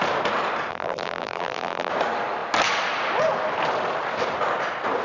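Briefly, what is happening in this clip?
Skateboard wheels rolling on a wooden vert ramp in a large hall, with repeated sharp clacks and bangs of the board and trucks striking the ramp and its coping.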